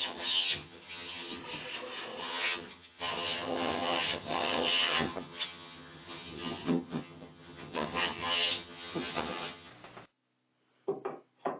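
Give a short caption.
Wooden hand plane taking repeated strokes along the edge of a board, each pass a rasping shave as the blade lifts a long shaving.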